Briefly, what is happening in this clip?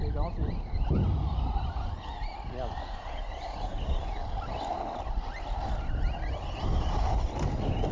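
Large-scale 6S brushless electric RC off-road buggies running on a dirt track, their motors whining up and down as they accelerate and brake, under steady wind buffeting the microphone.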